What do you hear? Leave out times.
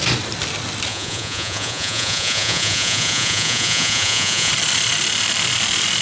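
HO scale model diesel locomotive running past on its track, its small electric motor and gears giving a steady high-pitched whine.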